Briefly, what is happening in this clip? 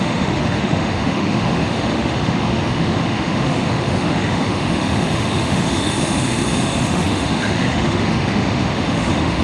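Steady rushing outdoor background noise.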